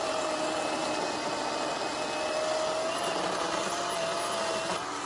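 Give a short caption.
Ryobi ONE+ 18V HP brushless 10-inch cordless chainsaw, on a 4 Ah battery, cutting through a dry log. Its motor and chain whine dips and wavers in pitch as the chain loads up in the wood.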